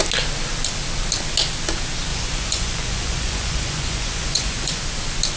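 Irregular light clicks from a computer mouse and keyboard at the desk, over a steady low hum from the microphone.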